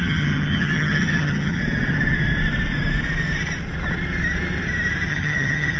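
1/10-scale RC crawler's brushed 540 electric motor and geartrain whining as it climbs loose sand and gravel, the pitch wavering slightly with the throttle, over a steady low rumble.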